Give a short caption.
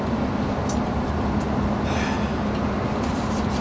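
Coach bus engine and tyre noise, heard from inside the cabin while cruising at motorway speed: a steady drone with an even low hum.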